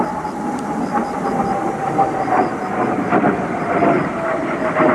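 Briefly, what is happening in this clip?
Military jet flying overhead.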